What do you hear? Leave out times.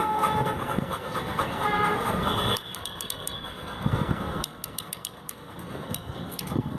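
A black Labrador panting as it climbs along a metal ladder obstacle fitted with tyres.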